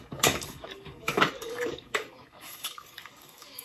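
Close-up eating sounds of people chewing food, with a few short, sharp mouth smacks or clicks in the first half, fading to fainter chewing toward the end.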